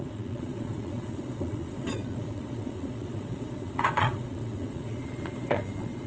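Stainless steel pot lid being lifted off and handled: a faint click about one and a half seconds in, a short double metal clatter past the middle, and a sharp metal knock near the end, the loudest sound. Water boils steadily underneath.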